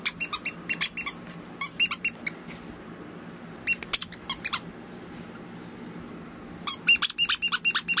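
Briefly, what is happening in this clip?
Squeaker in a plush dog toy squeezed in quick bursts of high squeaks.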